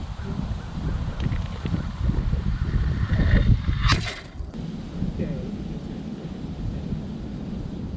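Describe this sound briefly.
Wind buffeting an outdoor camera microphone, a low rumble throughout.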